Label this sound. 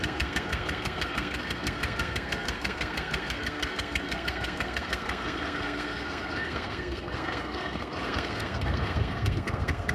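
engine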